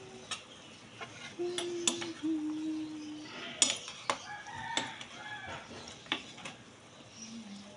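A metal spoon and ladle clink and scrape against a wok as pancit noodles are served out. The loudest clink comes about three and a half seconds in. A rooster crows in the background, one long call that drops in pitch partway through.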